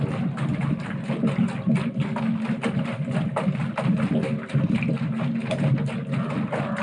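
Homemade bicycle-wheel rig with plastic bottles on the rim spinning, belt-linked to a small motor: a steady low mechanical hum with frequent irregular ticks and rattles.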